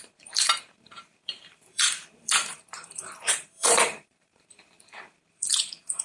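Wet lip smacks and chewing of a person eating soft food by hand, sucking it off the fingers: about eight short separate smacks, the loudest a little before four seconds in.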